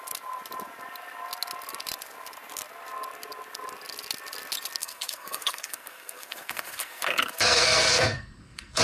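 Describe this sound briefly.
Electric UTV winch powering in with a motor whine in short bursts, drawing the hook up against a winch stopper on the fairlead.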